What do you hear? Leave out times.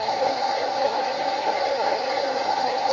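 Milling machine with a right-angle head starting up abruptly and running steadily, its cutter machining a hole in a model steam locomotive's steel boiler end plate.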